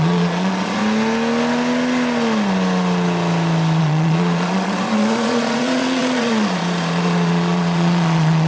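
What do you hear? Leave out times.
Jeep Cherokee engine at high revs during a burnout.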